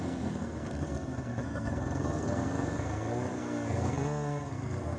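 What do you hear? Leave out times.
Snowmobile engine running under way.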